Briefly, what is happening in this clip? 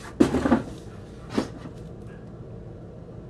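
Cardboard vinyl record mailer being handled and opened.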